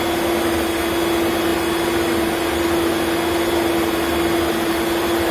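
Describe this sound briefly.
Electric stand mixer running steadily, its twin beaters whisking egg-yolk and orange batter in a glass bowl: an even motor whir with one strong steady hum that never changes speed.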